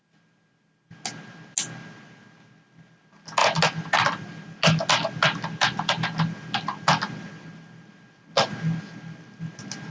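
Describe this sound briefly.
Computer keyboard typing.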